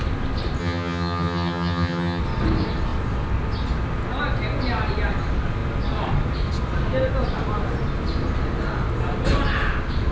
Changqing St., Xihu Township - Rest in the market
Rest in the market, Traffic sound, sound of the birds